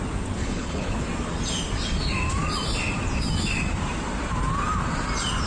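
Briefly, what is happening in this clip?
Birds calling in park trees.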